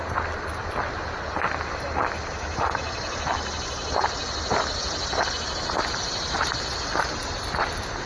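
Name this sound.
footsteps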